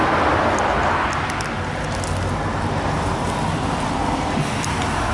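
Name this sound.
traffic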